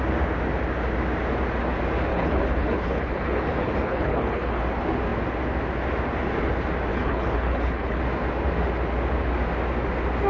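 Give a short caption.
Vande Bharat Express electric train running at speed, heard from inside the driver's cab: a steady rumble and rushing noise.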